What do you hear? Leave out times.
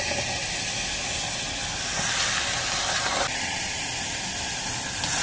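Milky tea sizzling and hissing steadily as it is poured into a red-hot clay cup (kulhad) and froths over.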